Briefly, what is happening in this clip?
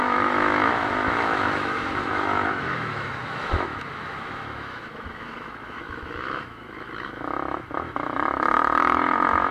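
Motocross dirt bike engine heard from on board, revving up and down with the throttle, with several brief clattering knocks from the bike over the rough track.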